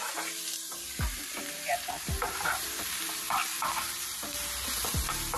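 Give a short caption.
Vegetables sautéing in oil in a hot frying pan, sizzling steadily.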